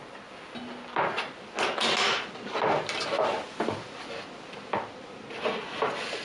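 Wooden case of carving tools being opened and its knives and cutters handled: a string of irregular wooden knocks and small clicks, loudest about two seconds in.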